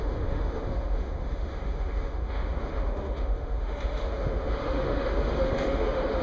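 Tank cars of a freight oil train rolling past: a steady rumble of steel wheels on rail with a few sharp wheel clicks, and a steady tone that grows stronger in the last couple of seconds.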